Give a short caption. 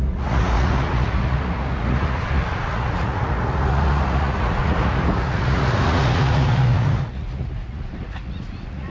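Outdoor waterfront ambience across several short clips: wind rushing on the microphone and road traffic noise.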